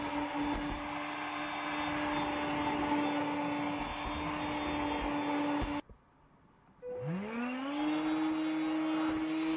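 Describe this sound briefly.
Makita CL108FD 10.8 V cordless stick vacuum running steadily with a motor whine and rushing air.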